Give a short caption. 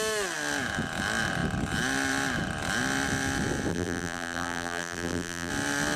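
R/C model boat's small two-stroke engine running out of the water at a steady idle.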